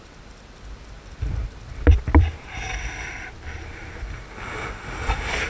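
Wind buffeting the camera microphone over small waves lapping at a gravel lake shore, with two sharp knocks about two seconds in.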